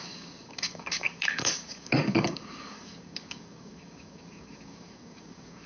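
A handful of small clicks and knocks from craft supplies being handled and set down on a glass craft mat, the loudest knock about two seconds in. After that only faint room tone.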